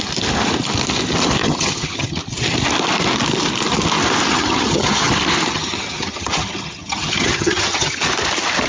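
Shredded paper packing fill and plastic bubble wrap rustling and crinkling, with many small crackles, as hands dig a bubble-wrapped boxed figure out of a cardboard shipping box.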